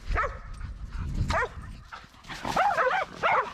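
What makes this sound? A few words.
dog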